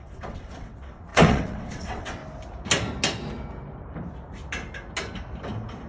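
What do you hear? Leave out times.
Metal scaffold guardrail post and clamp (GuardAid on OCTO scaffolding) knocking and clanking as it is handled into place: a string of sharp metal clanks.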